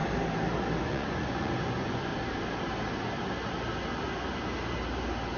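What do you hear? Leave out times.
Tokyo Metro Namboku Line train arriving and braking to a stop.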